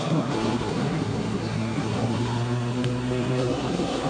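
Engine of a road-works machine running steadily, mixed with passing traffic. A few light clicks stand out above the hum.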